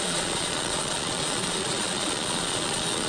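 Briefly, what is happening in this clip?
Cockpit noise of an NH90 (Hkp 14) helicopter running: a steady loud roar of turbine engines and rotor.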